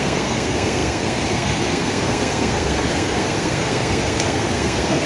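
Steady rushing of a fast, shallow mountain river running over rocks and through small rapids.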